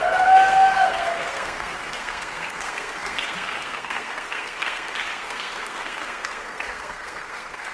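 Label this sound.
audience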